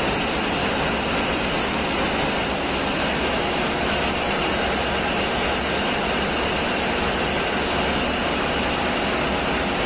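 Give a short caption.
Loud, steady din of a tugboat engine room's running diesel machinery, holding one level without change.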